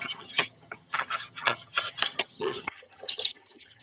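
Sheets of paper being handled and shuffled on a desk: a run of short, irregular rustles and scrapes that stops shortly before the end.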